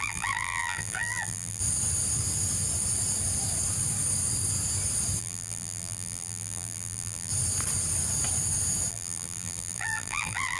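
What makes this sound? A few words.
rooster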